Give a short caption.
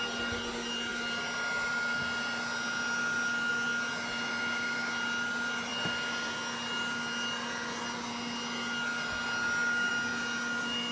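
Vacuboy handheld vacuum cleaner running steadily with a motor whine on its 12-volt setting, at somewhat reduced power, while its wide floor nozzle is worked over a carpet.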